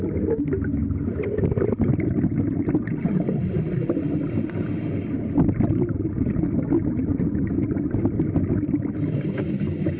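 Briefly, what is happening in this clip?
Scuba diver's breathing and regulator bubbles heard underwater through the camera housing: a steady rumbling wash of water noise.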